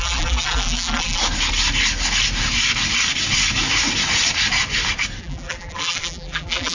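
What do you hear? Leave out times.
Sandpaper rubbed by hand over a Suzuki Swift's steel wheel, taking light surface rust back to bare metal. It comes in short bursts of quick back-and-forth strokes with pauses.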